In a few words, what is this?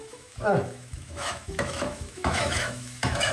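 spatula scraping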